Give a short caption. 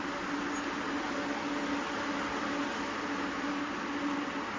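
Automatic mesh-belt ginger dryer running: a steady machine hum with one constant droning tone.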